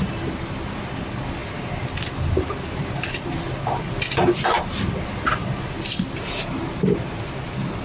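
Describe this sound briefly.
Kitchen scissors snipping okra pods into a pot of ramen.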